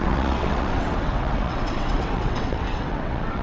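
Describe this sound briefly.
Street traffic noise: a steady wash of passing vehicles.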